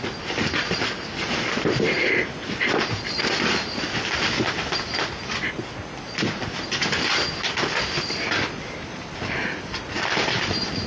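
A kitten scrabbling at and pawing a fabric cat tunnel on a sheet-covered floor: irregular bursts of rustling and scratching with short sharp clicks.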